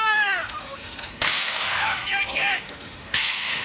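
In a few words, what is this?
gunshot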